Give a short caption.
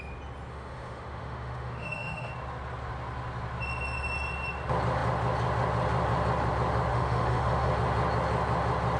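KiHa 101 diesel railcar.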